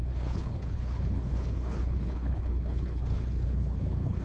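Sportfishing boat's engine running at a steady idle, a low hum under wind and sea noise, with two small clicks near the end.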